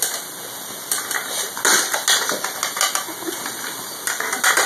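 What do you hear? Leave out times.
Scattered light clicks and knocks of plastic toys being handled on a carpeted floor.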